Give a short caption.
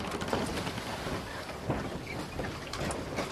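Water splashing and rushing as an Amel Sharki sailboat's bow cuts through small waves, a continuous wash broken by many short splashes, with wind buffeting the microphone.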